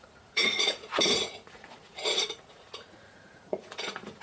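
Cutlery clattering and clinking against dishes, with three louder ringing clatters in the first two and a half seconds and a few lighter taps near the end.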